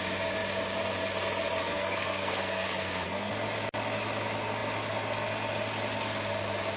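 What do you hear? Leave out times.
Parkside bench grinder with a belt-sanding arm running, a wooden knife-handle block held against the moving sanding belt with a steady grinding hiss over the motor's hum.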